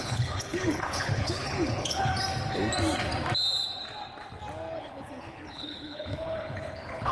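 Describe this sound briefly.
Game sound in a basketball gym: a basketball bouncing on a hardwood court, with players' and spectators' voices calling out in the echoing hall.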